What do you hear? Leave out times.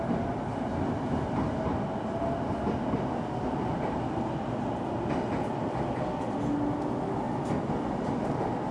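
Electric commuter train heard from inside the carriage as it pulls out of a station and accelerates.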